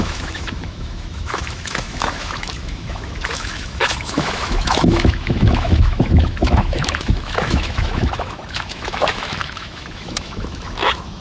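Water sloshing around a kayak, with irregular knocks and thumps on the hull and gear, busiest and loudest in the middle.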